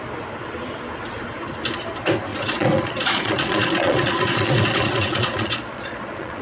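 Sewing machine running in a burst of stitching: a fast, even clatter of the needle mechanism that starts about one and a half seconds in and stops shortly before the end, with two louder knocks in the middle.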